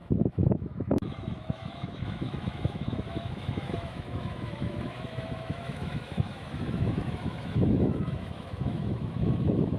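Kubota tractor's diesel engine running steadily under load while tilling a flooded rice paddy, with a faint whine over the engine noise. Wind buffets the microphone at the start and again near the end.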